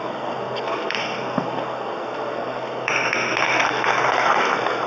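A single sharp click of snooker balls about a second in, then scattered audience clapping from about three seconds in that thickens into brief applause.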